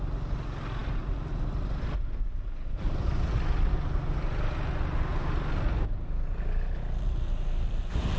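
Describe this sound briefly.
Gilera Fuoco 500 three-wheeled scooter's single-cylinder engine running on the move, mixed with steady road and wind noise.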